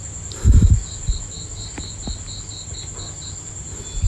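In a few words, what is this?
cricket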